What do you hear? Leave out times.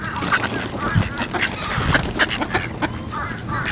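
A crowd of mallard ducks quacking and chattering continuously at close range while feeding, with many sharp clicks and taps mixed in.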